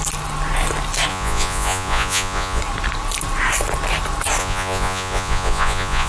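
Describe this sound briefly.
Biting and chewing of a soft purple-and-white dessert, close to a clip-on microphone, with many quick irregular sharp clicks from the mouth and food.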